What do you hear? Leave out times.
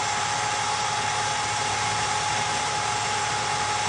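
8mm film projector running: a steady mechanical whir with one constant hum tone over an even hiss, unchanging throughout.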